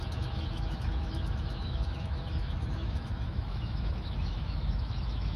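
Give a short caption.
Open-air ambience: a steady low wind rumble on the phone microphone.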